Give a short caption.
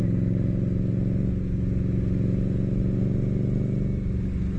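Indian Scout Bobber's liquid-cooled V-twin running through a Bassani aftermarket exhaust while riding at road speed, its pitch rising and falling with the throttle.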